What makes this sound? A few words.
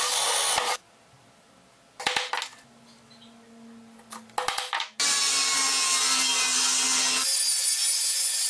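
power saw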